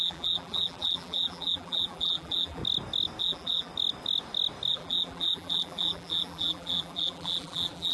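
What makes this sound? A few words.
cricket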